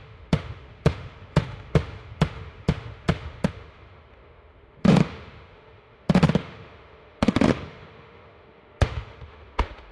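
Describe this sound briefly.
Daytime aerial fireworks: a long series of sharp bangs as shells burst overhead, each trailing off in an echo.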